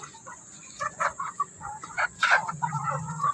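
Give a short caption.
A flock of chickens clucking.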